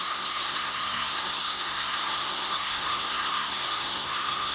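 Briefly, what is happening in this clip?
Vertical fibre baler's motor and hydraulic pump running steadily: a loud, even machine whine with a couple of high, steady tones.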